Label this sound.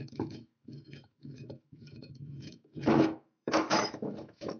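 ratchet wrench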